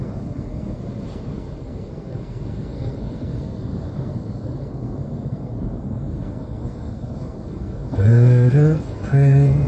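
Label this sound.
rumble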